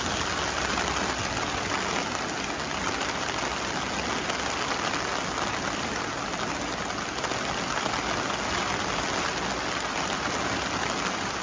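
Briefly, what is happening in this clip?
Swollen, muddy river in flood rushing fast and turbulent down a concrete channel: a loud, steady roar of churning water, the sign of a river running high after heavy rain.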